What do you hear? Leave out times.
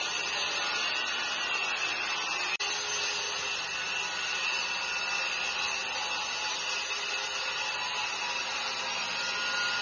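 Corded circular saw running steadily as its blade cuts through a mobile home's floor, cutting out a section of water-damaged, soft flooring.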